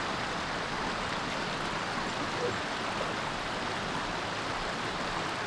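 Shallow creek flowing steadily: a constant, even rush of moving water.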